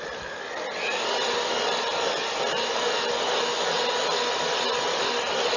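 Electric hand mixer running, its beaters working milk into confectioners' sugar and butter for buttercream frosting. The motor's whine steps up in pitch and gets louder about a second in.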